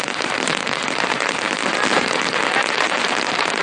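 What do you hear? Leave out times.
Grand finale of a fireworks display: a dense, unbroken barrage of aerial shells bursting and crackling, so many reports at once that they run together with no pause.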